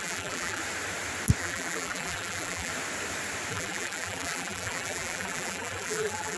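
Steady hiss of rain falling on leaves and the ground, with a single sharp knock about a second in.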